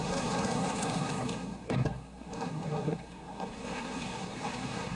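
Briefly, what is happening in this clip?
Blackboard panels being moved.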